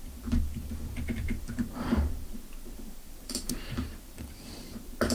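A few faint, irregularly spaced clicks of a computer mouse and keyboard, with a couple of soft low thuds on the desk.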